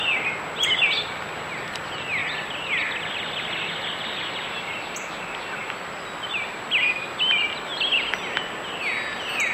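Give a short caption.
Songbirds calling outdoors: clusters of short, high, downward-sliding chirps come and go over a steady background hiss, picked up by a trail camera's microphone. A faint steady high-pitched tone runs underneath.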